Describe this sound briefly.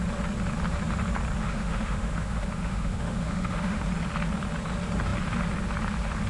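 Bicycle tyres rolling over a wet crushed-limestone trail: a steady low rumble with a fine crackle of grit.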